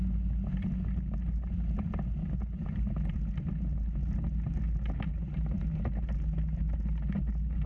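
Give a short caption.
Microlight trike's pusher engine and propeller running steadily at an unchanging speed, with a strong low rumble beneath the engine note.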